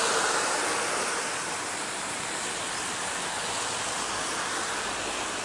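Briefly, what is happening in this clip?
Jet airliner engines running with a steady rushing roar.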